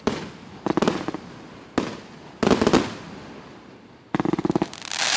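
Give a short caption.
AF150-C 150-shot fireworks cake firing its final shots.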